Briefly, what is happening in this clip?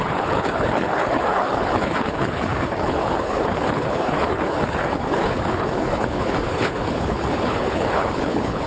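Steady loud rush of wind over the microphone of a GoPro camera carried on an FPV Raptor radio-controlled plane in flight, with no break or change in level.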